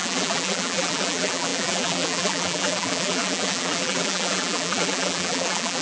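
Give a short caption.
Small waterfall spilling over boulders: a steady, even rush of falling water.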